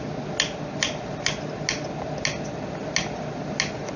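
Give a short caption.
Rotary encoder knob on a CB radio rebuilt as a scanner, clicking through its detents one step at a time as it scrolls through talkgroups.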